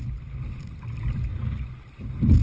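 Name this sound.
rowing boat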